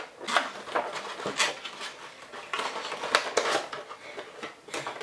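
Funko Pop cardboard box and plastic packaging being handled and opened to take out the vinyl figure: a string of short clicks, taps and rustles.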